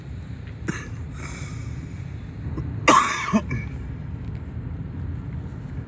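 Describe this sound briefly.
Steady low rumble of a car driving slowly, heard from inside the cabin. Cut through by a person coughing.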